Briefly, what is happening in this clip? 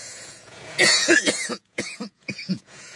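A man coughing.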